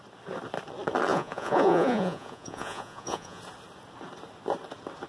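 Zipper and handling noise of a small zippered satin-and-vinyl cosmetic bag being worked by hand, several short rasps and rustles. About one and a half seconds in there is a brief falling voice-like sound.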